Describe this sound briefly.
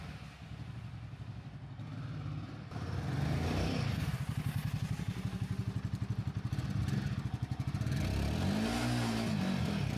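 Royal Enfield Himalayan 450's single-cylinder, liquid-cooled engine revving as the motorcycle is ridden in short loops.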